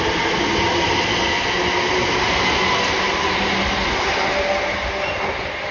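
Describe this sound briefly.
Electric multiple-unit train pulling away from a station platform, its traction motors whining in a tone that rises steadily as it gathers speed, over a steady high whine and the rumble of the wheels.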